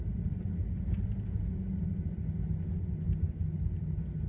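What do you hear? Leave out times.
Cabin noise of a Boeing 737-700 on its landing rollout: a loud, steady low rumble from the jet engines and the wheels rolling on the runway.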